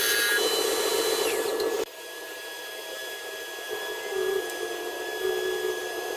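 Wood lathe turning a walnut bowl: a turning tool scrapes the spinning wood for about half a second, then the lathe runs on with no cut. About two seconds in the sound drops abruptly to a faint steady motor hum with a thin whine.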